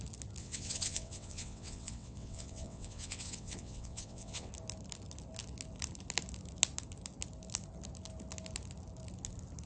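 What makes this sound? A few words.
wood fire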